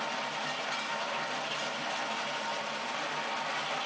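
Mustang 2076 turbo skid steer's diesel engine running hard while its hydraulically driven Simex T600 planer drum grinds into concrete: a loud, steady, gritty milling noise over the engine hum, with no let-up.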